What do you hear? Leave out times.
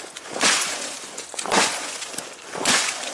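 A mini parang from the Anika workshop chopping a frozen ash sapling about 2.5–3 cm thick.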